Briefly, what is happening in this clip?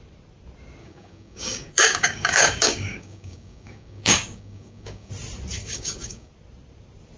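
Hands rubbing together and working moisturizer into the skin.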